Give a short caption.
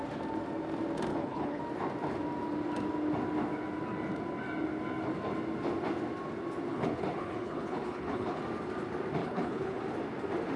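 Mizuma Railway 1000 series electric train heard from inside its motor car while running: the traction motor's whine rises slowly and steadily in pitch as the train gathers speed. Wheels rumble and clack over the rail joints beneath it.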